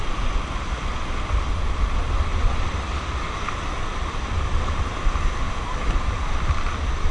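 Whitewater river rushing past an inflatable raft, a steady hiss of moving water with a low rumble of wind buffeting the camera microphone. The low buffeting grows louder just before the end.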